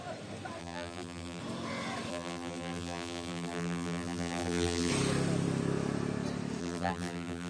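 A small motor vehicle's engine passing close by on the street: it grows louder to a peak about four and a half seconds in, then fades. Voices murmur faintly, and there is one short knock near the end.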